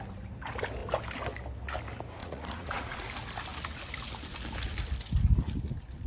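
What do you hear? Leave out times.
Swimming-pool water sloshing and trickling as a golden retriever moves through it and climbs out.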